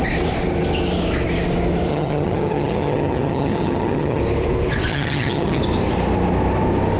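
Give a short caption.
Go-kart engine running continuously at racing speed, its pitch rising and falling as the kart accelerates and slows through the lap.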